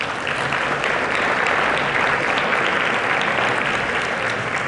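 Audience applauding: many hands clapping together, starting at once and beginning to die away near the end.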